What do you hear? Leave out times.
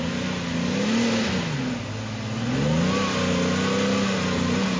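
Isuzu Trooper's engine revving up and down under load as the 4x4 climbs a rough, rutted dirt trail. Its pitch rises and falls several times.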